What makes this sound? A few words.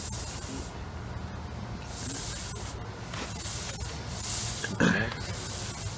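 paint roller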